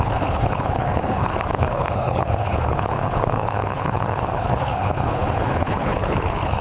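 Onboard sound of a racing Mini-class RC car: the electric motor and gears whine steadily, the pitch wavering slightly as it speeds up and slows through the corners, over a rattle and rumble from the chassis and tyres on the carpet track.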